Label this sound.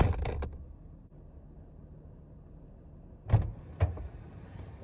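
car door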